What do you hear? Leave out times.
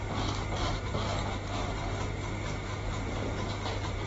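A paintbrush dabbing and spreading white glue on a model layout's painted terrain.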